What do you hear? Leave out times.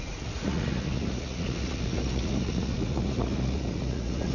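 Mountain bike being ridden, heard from a handlebar-mounted camera: tyre rumble and wind on the microphone.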